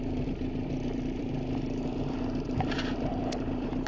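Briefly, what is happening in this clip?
Outboard motor running steadily at trolling speed, a constant low hum.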